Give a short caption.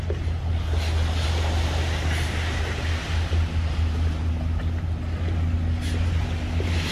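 A steady low mechanical drone with a few fixed low tones, under a rushing hiss that swells and fades several times.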